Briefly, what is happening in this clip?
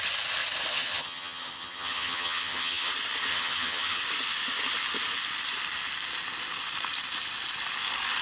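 Curry paste and oil sizzling in a hot steel wok, a wooden spoon stirring and scraping through it with small sharp ticks.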